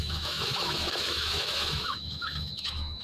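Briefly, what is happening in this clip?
A group of grey francolins dust-bathing in dry soil: repeated spells of scuffling, wing-shuffling and scratching in the dust, with scattered small clicks and scrapes.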